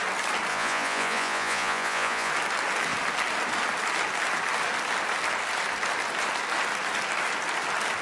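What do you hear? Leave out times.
Large theatre audience applauding.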